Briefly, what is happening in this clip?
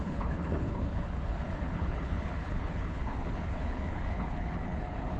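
Keisei Line electric train running along the track: a steady low rumble with the wheels clicking over rail joints at irregular intervals.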